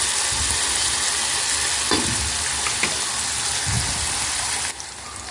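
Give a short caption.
Sliced onions sizzling in hot oil in a stainless steel frying pan, just put in to soften.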